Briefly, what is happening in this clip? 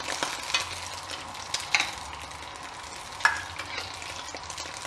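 Neyyappam batter of rice and jaggery deep-frying in hot coconut oil in an iron kadai, a steady sizzle and crackle.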